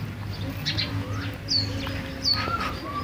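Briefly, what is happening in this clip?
Birds chirping in the background.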